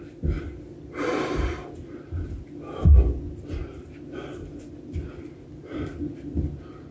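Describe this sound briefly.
A man breathing hard from doing burpees.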